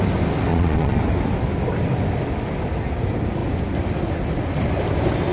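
Steady wash of ocean surf, with wind buffeting the microphone.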